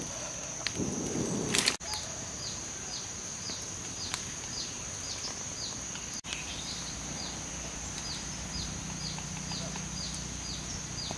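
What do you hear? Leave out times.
Steady high-pitched insect drone from crickets, with a run of short repeated chirps, at a moderate level.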